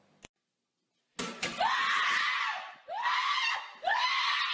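A person screaming loudly: after a click and a second of silence, a run of long, high shrieks, each starting with an upward sweep in pitch.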